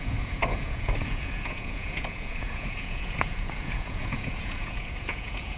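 Steady low rumble of a sportfishing boat's engine under the rush of water along the hull and wind on the microphone, with a few sharp clicks scattered through it.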